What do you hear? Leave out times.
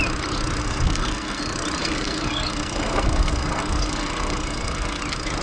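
Wind rumbling on the microphone outdoors on a bicycle ride, with faint bird chirps. A few short knocks stand out.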